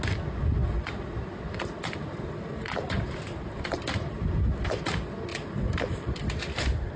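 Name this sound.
clicking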